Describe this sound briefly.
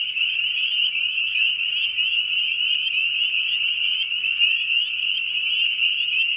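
Spring peeper chorus: a dense, continuous high-pitched ringing of many frogs calling at once. Through it, one nearer peeper repeats short, rising 'peep' calls.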